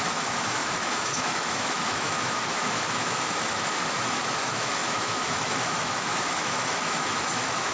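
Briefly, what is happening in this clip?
Heavy rain falling steadily, an even, dense hiss at constant strength.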